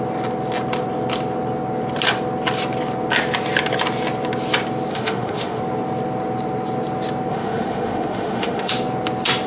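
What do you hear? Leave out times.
Paper planner stickers being peeled off a sticker sheet and pressed onto planner pages: scattered soft rustles, ticks and paper crinkles. A steady hum runs underneath.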